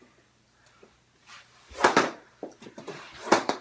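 Knee hockey play: a sharp knock of mini hockey sticks and a small ball about halfway in, a few light clicks, then a louder knock near the end as a shot strikes the mini goal's post.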